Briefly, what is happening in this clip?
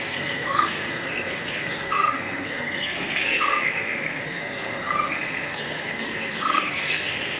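Outdoor bird ambience.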